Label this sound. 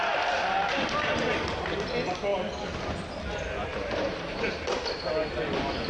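players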